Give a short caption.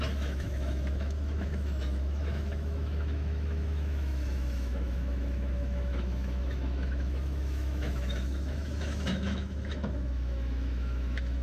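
Diesel engine of a log-handling machine running loud and steady, heard from the operator's cab, with tones that shift up and down as the boom and grapple move a log. Several sharp knocks and clanks come through the running noise.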